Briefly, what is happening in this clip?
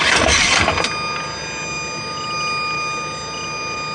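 Hobby servo motors in small aluminium gymnast robots whirring and whining in repeated bursts as the robots swing through their routines, with rattling and knocking of the metal frames against the apparatus. Between bursts thin steady servo whines hold on.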